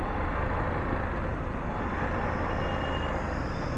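Road traffic noise: the steady low rumble of vehicles running around a stopped motorcycle.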